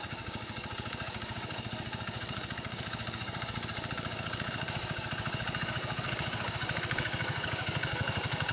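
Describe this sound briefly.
Small engine of a two-wheel hand tractor (Quick Capung Metal) running steadily under load as it works a muddy, flooded rice paddy, with a fast even chugging that grows steadily louder as the tractor comes closer.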